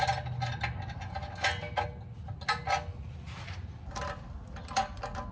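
Sharp metallic clicks and clinks as steel exhaust-clamp parts are handled. Near the end a Milwaukee cordless impact wrench starts up on a clamp nut and runs with a steady whine.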